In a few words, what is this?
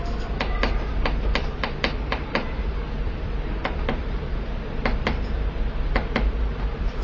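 clicks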